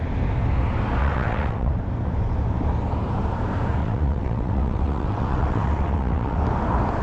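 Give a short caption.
Road and traffic noise from a car driving through city streets: a steady low rumble.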